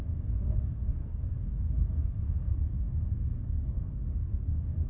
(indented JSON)
{
  "title": "helgoland südhafen - funny girl läuft aus",
  "date": "2014-02-11 16:10:00",
  "description": "funny girl läuft aus dem helgoländer südhafen aus",
  "latitude": "54.17",
  "longitude": "7.90",
  "timezone": "Europe/Berlin"
}